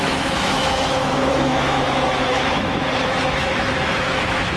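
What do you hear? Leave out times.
Steady road traffic noise with wind on the microphone.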